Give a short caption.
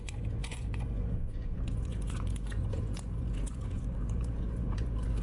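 Close-miked eating of spiced snails in their shells: wet biting and chewing, with sharp clicks and smacks scattered throughout, over a steady low hum.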